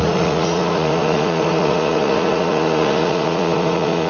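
Pressure washer running steadily, its jet hissing onto a light bulb held underwater in a plastic kiddie pool. The motor and pump give a steady hum under the spray.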